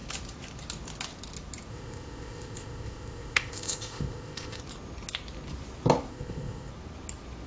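Small irregular clicks, crackles and scrapes of a screwdriver and fingers handling the plastic and metal parts of a partly dismantled SICK EFS50 rotary encoder, with a cluster of clicks a little past the middle and a louder knock about six seconds in.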